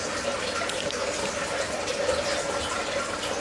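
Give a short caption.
Steady trickle and splash of running water in an aquarium tank, unbroken throughout.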